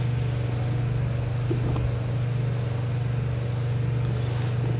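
A steady low hum with a fine rapid pulse, even in level, with a few faint soft clicks over it.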